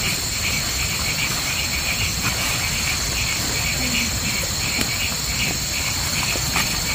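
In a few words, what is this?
insects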